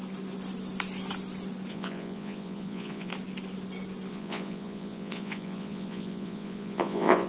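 Hard plastic toy truck parts handled and pulled apart: scattered light clicks and taps, then a louder rattling clatter of plastic pieces about seven seconds in, over a steady low hum.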